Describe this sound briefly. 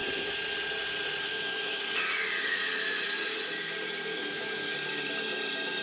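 Horizontal metal-cutting band saw running and cutting through square steel tubing: a steady grinding hiss with a steady high tone.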